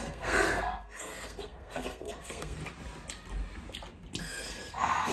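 Eating sounds from a spicy noodle meal: chewing, slurping and breathing, with a few light clicks of spoons and forks on plates. Two short noisy swells stand out, about half a second in and near the end.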